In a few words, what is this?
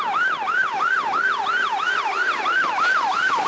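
siren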